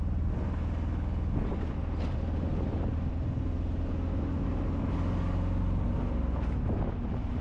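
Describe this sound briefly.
A tuk tuk's small engine runs steadily as it drives along a city street, with road and wind noise.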